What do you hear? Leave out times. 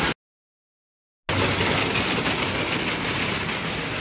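Sonny's conveyor car wash tunnel running: Erie soft-cloth brushes spinning and scrubbing against a wet car amid water spray, over a low steady machinery hum.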